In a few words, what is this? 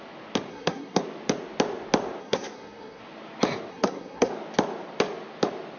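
hammer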